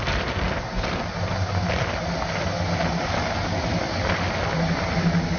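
Diesel-electric locomotive of a CN freight train running past, a steady low engine drone with a few faint clicks from the train.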